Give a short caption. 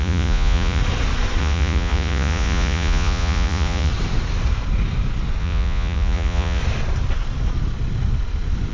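A four-wheel-drive vehicle driving on a rough track. A heavy low rumble of engine and tyres.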